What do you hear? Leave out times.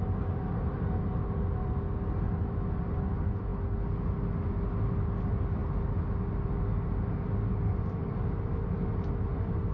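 Cab of an SBB ICN tilting electric train (RABDe 500) running at speed: steady rumble of the wheels and running gear with a steady electric traction hum.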